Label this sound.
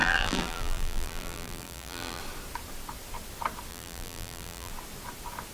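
threaded rod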